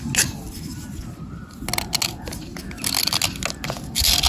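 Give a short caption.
Small knife blade scraping the dry crust off a red bar, in short crisp strokes as the powder crumbles away.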